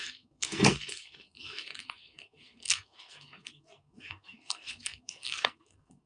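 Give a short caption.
Fabric honeycomb grid of a softbox and its plastic wrapping rustling and crinkling as they are handled in gloved hands. The rustling comes in irregular bursts.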